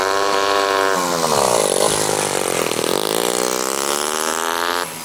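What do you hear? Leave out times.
Nitro RC motorbike's two-stroke OS 20 glow engine, high-pitched and buzzing, revving up and falling off again and again.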